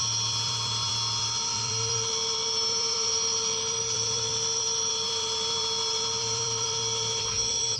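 Skyfire SVM1 mini CNC vertical mill milling an outside contour in aluminium with a 10 mm flat end mill at 7000 rpm under flood coolant: a steady high spindle whine with a low hum that comes and goes, and an extra tone joining near the end.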